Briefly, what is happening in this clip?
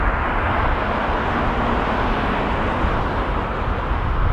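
Boeing 747-400 jet engines on final approach, growing louder as the jumbo jet closes in, with a steady high-pitched whine over the noise.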